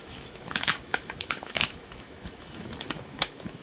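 Scissors clicking and snipping at stiff packaging, with the packaging crinkling, in an irregular run of sharp clicks; the packaging is not giving way.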